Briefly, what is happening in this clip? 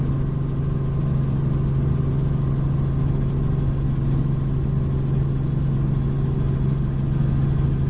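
Helicopter in flight: a steady, loud drone with a strong low hum and several fainter steady tones above it, unchanging throughout.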